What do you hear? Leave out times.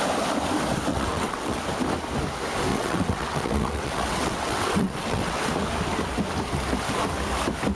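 Water rushing and churning along a log flume's concrete trough under a moving ride boat, with wind buffeting the microphone, loud and steady throughout.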